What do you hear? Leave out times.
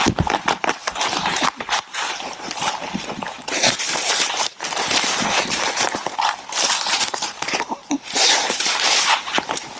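Dry fallen leaves and rotten wood rustling and crunching in an irregular run as a Staffordshire bull terrier roots about nose-down in the leaf litter at a log.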